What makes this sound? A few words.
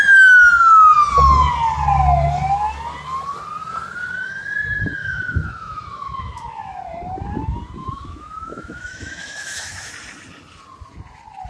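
fire engine siren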